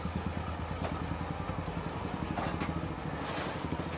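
A small engine running steadily at idle, a low even throb, with a few faint clicks over it.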